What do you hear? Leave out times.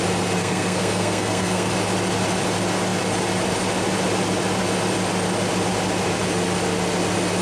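John Deere 8700 self-propelled forage harvester running steadily under load while chopping corn.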